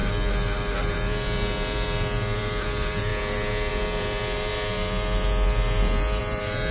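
Electric hair clippers running steadily with an even buzz as the blade cuts hair on the side of the head.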